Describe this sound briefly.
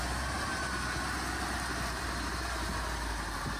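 Engine of a loaded rice-hauling tractor running steadily as it drives along, a constant low hum.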